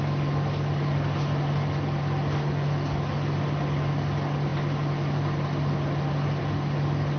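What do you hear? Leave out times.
Indesit IDC8T3 condenser tumble dryer running.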